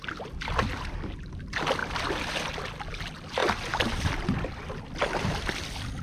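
Hooked tarpon thrashing at the surface beside the kayak, throwing up a run of irregular splashes, the biggest about two, four and five seconds in.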